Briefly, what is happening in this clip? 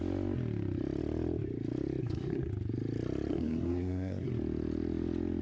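Small dirt bike engine revving up and down.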